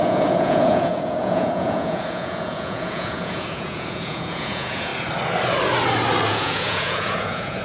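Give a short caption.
Model jet turbine engines whining steadily at a high, slightly wavering pitch over a steady hum.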